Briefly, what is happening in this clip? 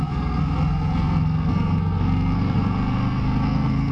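Motorcycle engine heard from on board the moving bike, its pitch rising and falling again and again as it accelerates and slows through the bends.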